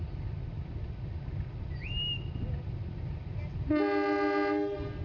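A diesel locomotive's horn sounds one loud chord of several tones for about a second, starting about three and a half seconds in, over the steady low rumble of its idling engine. A short rising high whistle comes about one and a half seconds in.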